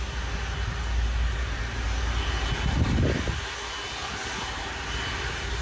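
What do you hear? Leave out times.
Airbus A330-300's Rolls-Royce Trent 700 jet engines running at taxi power, a steady low rumble with a faint high whine.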